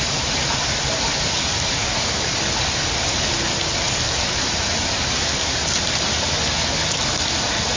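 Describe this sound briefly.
Gray squirrel cracking sunflower seed shells with its teeth: scattered sharp, crisp clicks, some in quick clusters, over a steady background hiss.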